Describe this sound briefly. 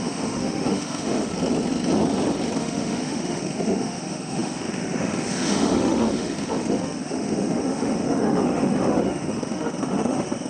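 Motorcycle riding along a paved road: steady engine and road noise, swelling briefly a few times.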